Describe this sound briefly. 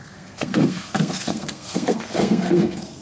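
Hands crushing dried, crunchy sand-and-cement clumps, giving several bursts of crackly crunching as the lumps break and the crumbs patter down.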